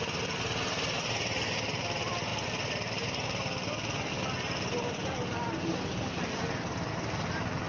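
Busy outdoor market ambience: a steady, loud noise with scattered voices of the crowd mixed in.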